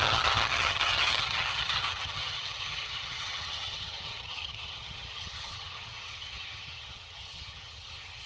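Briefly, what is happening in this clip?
Rushing hiss of gas venting from a Falcon 9 rocket and its pad.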